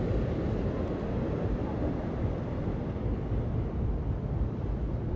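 Wind buffeting the microphone over the steady wash of ocean surf, with faint voices of people nearby.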